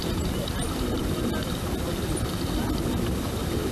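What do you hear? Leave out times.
Water lapping and splashing gently against a kayak hull, with a steady low wind rumble on the microphone and a few faint high chirps.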